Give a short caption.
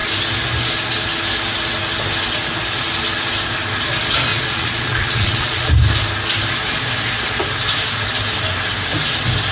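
Water running steadily from a kitchen tap.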